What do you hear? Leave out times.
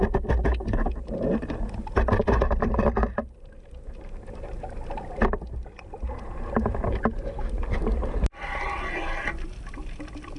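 Muffled underwater sound picked up through an action-camera housing: water rushing and knocking against the housing. A low hum slides down in pitch in places, and the sound cuts off and changes abruptly several times.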